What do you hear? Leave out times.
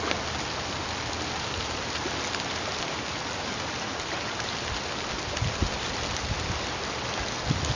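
Steady outdoor hiss like light rain.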